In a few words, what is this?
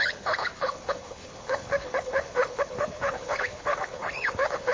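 guinea pig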